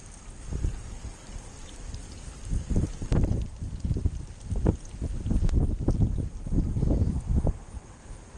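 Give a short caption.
Wind buffeting the microphone in irregular low gusts, mixed with handling noise as a baitcasting rod is cast.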